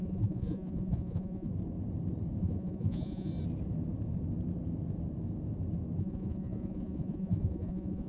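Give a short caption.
Steady low drone of an airliner's engines and airflow, heard inside the cabin during the climb after takeoff.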